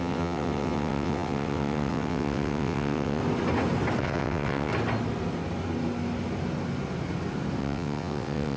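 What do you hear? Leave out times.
Volvo EC210BLC crawler excavator's diesel engine running steadily while its hydraulic boom, arm and bucket are worked.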